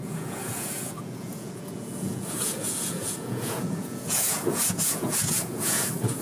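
High-pressure water from a hand-held car-wash spray wand hitting the car's windshield and body, heard from inside the car: a hissing spray that comes in a run of loud sweeps, heaviest in the second half, over a steady low rumble.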